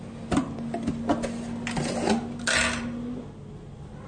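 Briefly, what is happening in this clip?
Chopped cabbage and carrots rustling and crunching as they are handled in a plastic basin.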